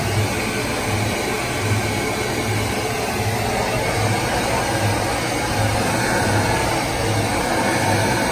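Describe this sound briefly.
DryBar Buttercup hair dryer running steadily, blowing air as it is swept through damp hair, its loudness swelling a little as it moves.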